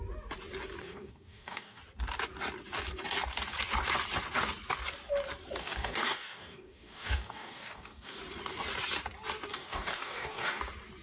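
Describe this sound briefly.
Coffee-dyed paper pages of a handmade journal being turned and handled: irregular rustling, rubbing and soft flaps of paper, with small taps in between.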